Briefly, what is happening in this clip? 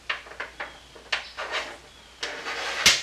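Clicks, knocks and a scrape of a bed-cover mounting bracket being fitted onto a pickup's bed rail by hand.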